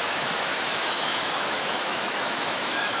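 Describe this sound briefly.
Steady, even outdoor background hiss, with a few faint, short high chirps of birds scattered through it.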